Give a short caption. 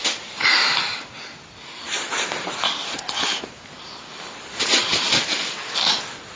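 Bedding and clothes rustling in irregular bursts, with sharp clicks and knocks, as small children squirm against each other and the pillow close to the microphone.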